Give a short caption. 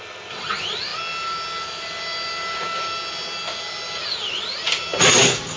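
NEMA 23 stepper motors driving the CNC axis in two jogged moves.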